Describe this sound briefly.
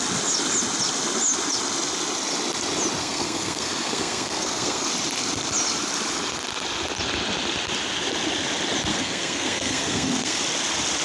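Rain floodwater flowing steadily and swirling down a whirlpool into a hole in a flooded paddy, a continuous rush of water with some gurgling.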